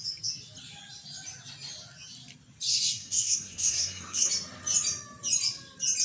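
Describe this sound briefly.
A cat chewing and crunching pieces of small fish with their bones, close to the microphone: quick runs of crisp, wet crunches that come and go in bouts, over a steady low background rumble.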